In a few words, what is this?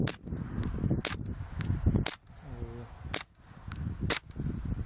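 airsoft pistol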